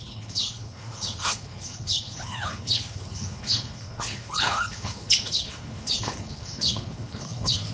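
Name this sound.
animal calls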